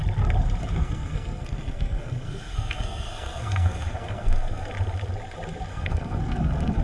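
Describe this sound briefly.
Scuba diver breathing through a regulator, heard underwater.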